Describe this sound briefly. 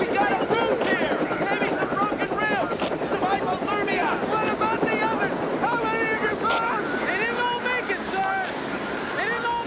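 A helicopter running steadily as it flies low over a river and sets down, with many people calling and shouting over it.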